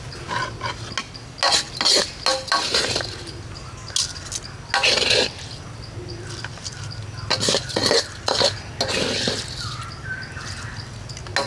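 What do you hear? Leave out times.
Hard objects clattering and clinking in quick bursts, clusters of sharp clicks several times over, above a steady insect trill.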